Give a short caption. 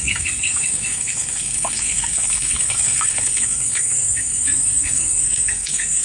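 Swamp insects droning steadily at a high pitch.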